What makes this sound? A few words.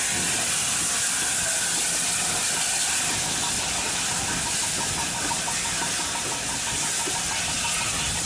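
steam locomotive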